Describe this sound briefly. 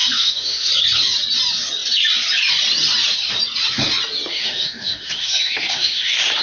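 A flock of pet budgerigars chattering and chirping without pause, with fast high twitters and squawks.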